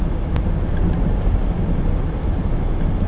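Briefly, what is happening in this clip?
Steady low rumble of a car driving at road speed, heard from inside the cabin: engine and tyre noise with no change in pace.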